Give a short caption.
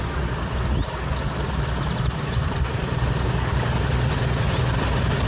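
Class 20 English Electric diesel locomotives approaching, their engine rumble growing steadily louder.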